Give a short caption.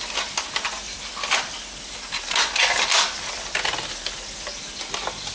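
Light plastic clicks and taps as the plastic paper tray of an Epson Stylus Photo PX720WD printer is handled.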